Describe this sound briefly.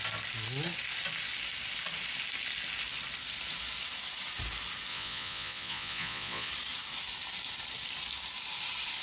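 Two ribeye steaks sizzling steadily in a hot cast-iron grill pan, with scattered clicks of metal tongs as the steaks are moved and turned.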